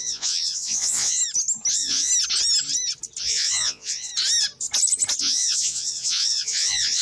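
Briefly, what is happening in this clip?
Dense, busy chatter of many overlapping high-pitched sunbird chirps and twitters.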